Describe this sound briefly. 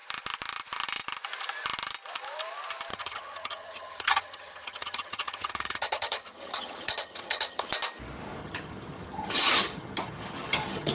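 Hammer striking the old bearing, used as a driver, to drive a new countershaft bearing down into an SM465 four-speed transmission case. The taps come in irregular bursts.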